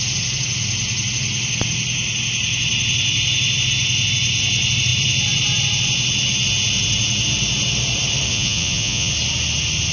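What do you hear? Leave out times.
Steady high-pitched drone of insects calling, at two pitches.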